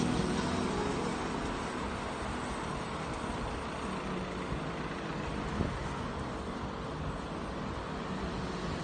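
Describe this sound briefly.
Steady traffic and road noise heard while moving along a city street.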